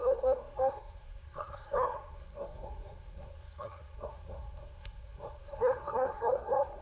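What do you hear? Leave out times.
A dog barking in several bouts of quick barks.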